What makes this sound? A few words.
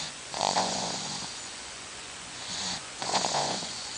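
baby snoring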